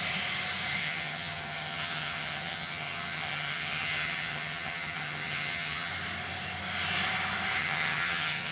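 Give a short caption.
Steady motor hum with a high whine over rushing air noise, holding an even pitch throughout.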